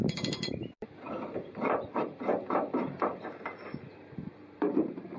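Ratchet wrench clicking in quick short strokes, a few clicks a second, as a rusty cab-mount bolt is turned out; a single sharp metal clink follows near the end.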